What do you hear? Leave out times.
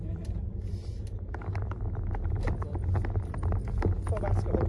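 Car cabin road noise from driving on an unpaved dirt road: a steady low rumble with frequent small knocks and rattles from the bumpy surface.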